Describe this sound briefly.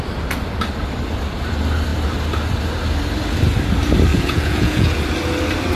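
Street traffic: a low steady rumble.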